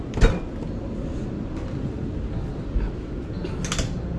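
Cabinet and appliance doors being handled: a single thud about half a second in as the refrigerator door shuts, then a few sharp clicks near the end as a push-to-open cabinet panel is pressed and its latch releases. A steady low background noise runs underneath.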